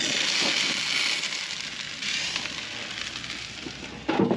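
Chicken thighs sizzling on a grill: a steady hiss, loudest for the first two seconds.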